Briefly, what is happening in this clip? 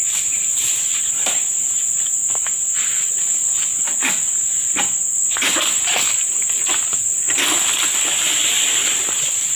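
Steady high-pitched drone of insects, with a few scattered footsteps and knocks on the plantation's leaf litter and cut fronds.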